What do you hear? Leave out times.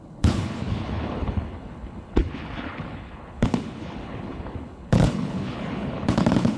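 Senatore Fireworks aerial shells bursting in the night sky.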